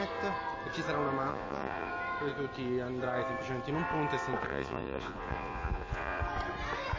Taranto, Province of Taranto, Italy - Children curious about us, our friends and the sound recoder
Children from the old town of Taranto, playing in Largo San Martino, check at me, fabio and other people with us. They ask us what we were doing and other information, then they get curious about the recorder and start to interact.
Recorded for Taranto Sonora, a project headed by Francesco Giannico.